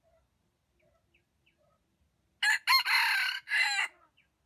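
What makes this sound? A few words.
rooster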